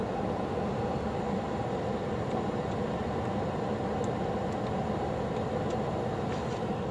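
Mi-8-type military helicopter running on the ground with its rotor turning, making a steady, even running noise.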